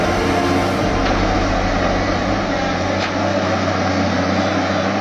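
Excavator's diesel engine running steadily, a constant low drone, with two short sharp clicks about a second and about three seconds in.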